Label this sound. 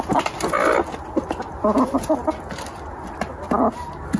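chicken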